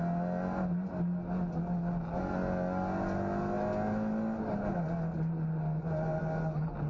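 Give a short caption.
Citroën Saxo rally car's engine heard from inside the cockpit, driven hard along a stage.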